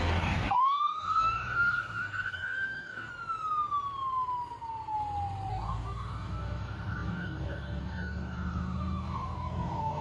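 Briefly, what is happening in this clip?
Fire engine on a code 3 response: its diesel engine runs under a steady rushing noise.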